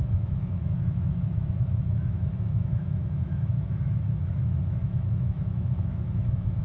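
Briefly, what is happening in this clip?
A steady low rumble with a faint even hiss above it, without any distinct events.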